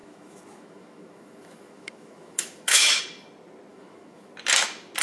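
Steel bolt of a MAS Mle 1944 semi-automatic rifle being worked by hand with its cocking handle, giving sharp metallic clacks: one about three seconds in, then two close together near the end as the bolt is drawn back and let run forward.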